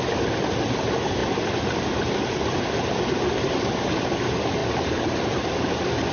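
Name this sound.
river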